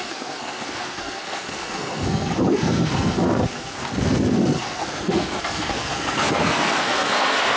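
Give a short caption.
Snowboards sliding and scraping over hard-packed snow, with wind noise on the microphone.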